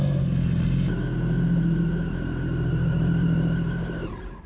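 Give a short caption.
Supercharged Sea-Doo RXP jet ski running at full throttle, its engine pitch climbing sharply several times as it revs up, with a high supercharger whine riding above the engine note and spray hiss beneath.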